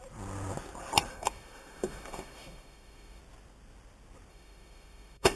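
Sharp clicks and taps of tools at a workbench during desoldering of a remote control's circuit board, the loudest snap near the end. A short low hum about half a second in.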